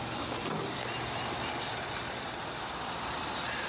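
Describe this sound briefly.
Insects in dense summer vegetation keep up a steady high-pitched chorus over a low background rumble.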